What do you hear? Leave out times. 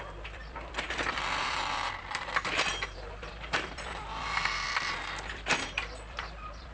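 Mini excavator running steadily while its hydraulic arm digs, with frequent sharp knocks and creaks from the bucket and boom working the soil.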